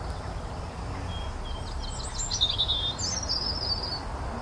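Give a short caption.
Birds chirping and calling over a steady low outdoor rumble.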